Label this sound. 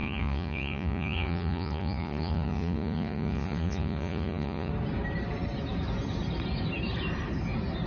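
birds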